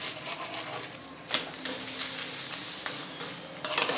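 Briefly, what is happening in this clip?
A flat spatula scraping and pressing a paratha around a hot tawa, with several scraping strokes over a steady sizzle of oil frying under the bread.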